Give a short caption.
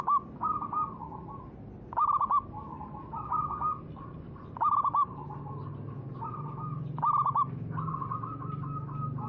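Zebra dove (perkutut) cooing.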